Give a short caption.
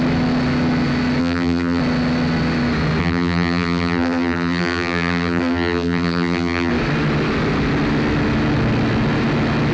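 Toy quadcopter drone's motors and propellers running with a loud, steady whirr close to the microphone.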